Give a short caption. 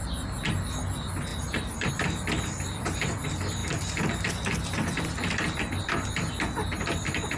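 Hens pecking and scratching in the coop.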